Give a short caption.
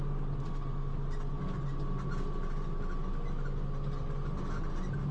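Tractor engine running steadily with a PTO-driven rotary cutter (bush hog) mowing grass and brush, a constant low drone.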